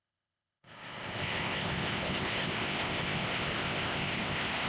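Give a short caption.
Waterfall spilling off a rock overhang into a pool.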